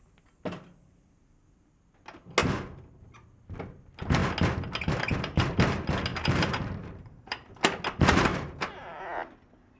Sound effects > Objects / House appliances
Creaking glass door opening and closing, Door being rattled aggressively. Recorded with a ZOOM H6 and a Sennheiser MKE 600 Shotgun Microphone. Go Create!!!